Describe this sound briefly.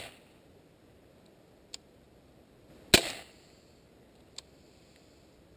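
Beretta PX4 Storm CO2 pellet pistol firing lead pellets.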